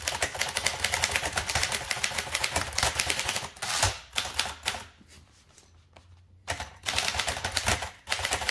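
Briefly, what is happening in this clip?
1936 Dankers typewriter being typed on at a fast pace, a dense run of key and typebar strikes clattering on the platen.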